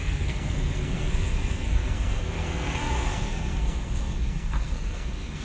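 Steady low rumble of a car's engine and tyre noise, heard from inside the cabin while driving along a road.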